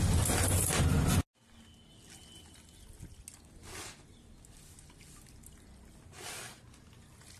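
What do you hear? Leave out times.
Dry, dusty sand crumbled between fingers.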